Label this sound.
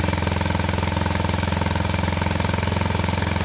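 motorcycle exhaust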